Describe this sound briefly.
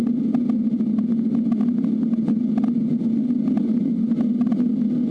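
A fan running steadily through a 3D-printed PLA silencer.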